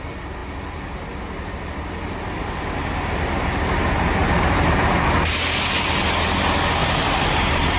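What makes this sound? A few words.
train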